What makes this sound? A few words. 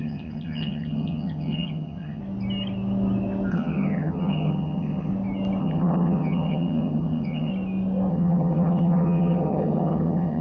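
airplane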